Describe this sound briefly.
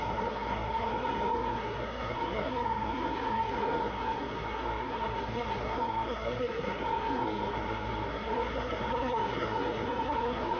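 Vintage Royal 153 upright vacuum cleaner's small 3-amp motor running with a steady high whine as it is pushed over carpet, its motor and brush-roll bushings freshly lubricated.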